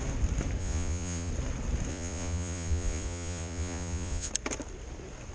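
Fat bike riding over a snowy trail: a steady low rumble from the tyres and bike with wind noise, and a quick run of three or four sharp clicks about four seconds in.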